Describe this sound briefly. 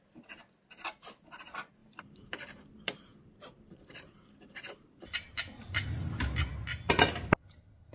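Kitchen food-prep clatter: a run of sharp clicks and knocks from a knife on a wooden cutting board and from spice jars, a sauce bottle and a plastic bowl being handled on the counter, with pauses between.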